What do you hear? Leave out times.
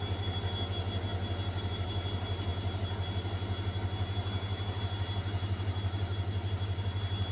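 Diesel train running steadily as it moves off slowly: a low, even throbbing hum with a faint high whine on top and no wheel clatter.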